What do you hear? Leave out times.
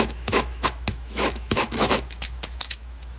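Ballpoint pen writing on paper: quick, irregular scratching strokes in runs, with a few short pauses where the pen lifts.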